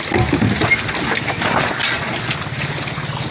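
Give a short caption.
Knocks and clatter of a plastic drum of fish being set onto the wooden pallet of a rope-hung balance scale.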